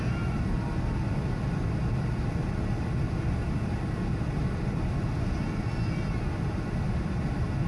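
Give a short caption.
Steady low rumble inside the cabin of a Boeing 787-9 taxiing, its engines at taxi idle, heard from a window seat beside the engine.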